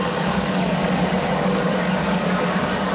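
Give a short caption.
Noodles deep-frying in a large wok over a street stall's burner: a steady low roar under an even hiss of sizzling oil.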